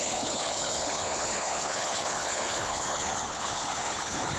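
Fountain jet of water shooting up and splashing steadily into a stone basin, an even rushing hiss.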